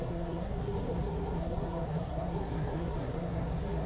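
Steady machinery hum of a Sunseeker 76 motor yacht at the berth: engines idling with the hydraulic thrusters engaged, holding the boat in place against the wind.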